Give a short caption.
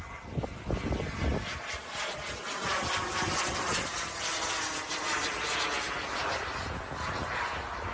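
Turbine-powered BVM BDX radio-control model jet flying fast passes overhead.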